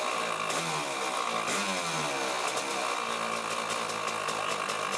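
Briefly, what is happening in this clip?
Honda CR500's two-stroke single-cylinder engine running loudly.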